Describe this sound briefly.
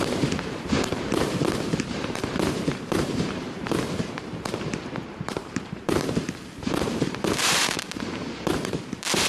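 Multi-shot consumer fireworks cake firing a rapid, continuous series of shots: launch thumps and aerial bursts one after another.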